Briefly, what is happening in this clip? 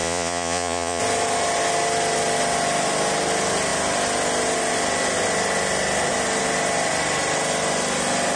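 Ice-plant refrigeration machinery running with a steady, even hum and a thin high whine.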